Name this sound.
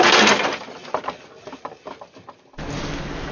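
glass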